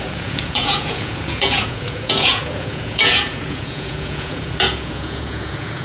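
Shrimp and green-bean stir-fry sizzling in a wok, with a spatula scraping and knocking against the pan about six times as it is stirred.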